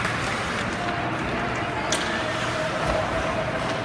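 Ice hockey game ambience in a rink: skates scraping on the ice and a sharp crack about two seconds in, over a steady arena hum and distant voices.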